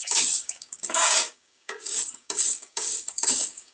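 Chef's knife chopping and crushing garlic on a plastic cutting board: a run of quick knocks, a few a second, with a brief pause in the middle.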